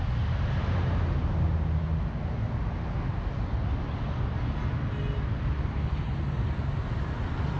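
Steady road traffic noise with a deep, constant rumble.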